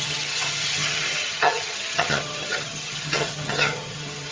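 Seafood sizzling as it is tipped into a hot wok of curry fried rice, then a wooden spatula scraping against the wok in about five quick strokes as the rice is stir-fried over the frying hiss.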